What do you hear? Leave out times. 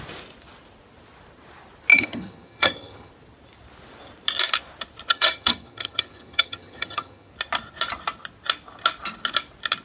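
Cast-iron and steel parts of a Massey Ferguson 35 hydraulic lift cover clinking and knocking irregularly as the hydraulic cylinder is handled and seated in the housing, with some strikes ringing briefly and a few short pauses.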